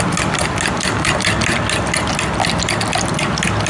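A metal fork beating eggs, sugar and milk in a ceramic bowl, clinking against the bowl in a rapid, even rhythm of about six clicks a second.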